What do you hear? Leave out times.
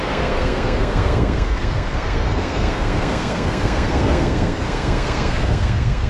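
Wind buffeting the microphone in gusts, over a steady rushing wash of sea waves.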